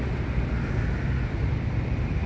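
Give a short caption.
Road traffic: motor vehicles running and passing close by over a steady low rumble.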